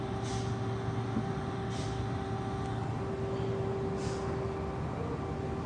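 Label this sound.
lorry engine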